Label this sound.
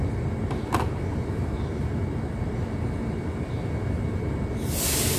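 workshop noise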